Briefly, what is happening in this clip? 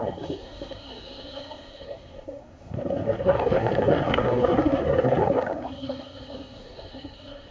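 A diver breathing through a scuba regulator underwater.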